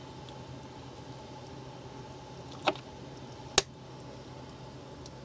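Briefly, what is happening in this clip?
Water being squeezed from a plastic bottle into a PVC condensate drain trap to prime it.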